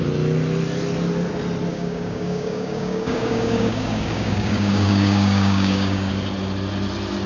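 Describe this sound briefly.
Motorcycle engines passing one after another, the pitch climbing as they accelerate and sliding down as each goes by.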